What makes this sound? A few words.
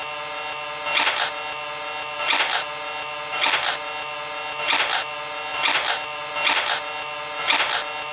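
toy blaster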